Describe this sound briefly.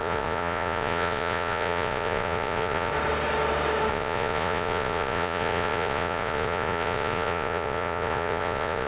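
Kubota- and Perkins-engined stand-on mini skid steers running side by side at full throttle while driving on their tracks. The sound is a steady engine drone with several steady high tones over it.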